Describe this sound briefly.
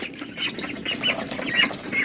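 Hand-turned stone mill grinding grain.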